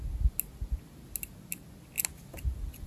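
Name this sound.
needle scratching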